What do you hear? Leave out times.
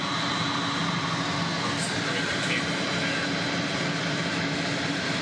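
Steady machinery drone from a VFD-driven booster pump system that is running, with low hum tones and a thin, steady high whine over it.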